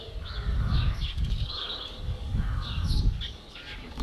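Parrot giving faint, scattered squawks, over a low rumble.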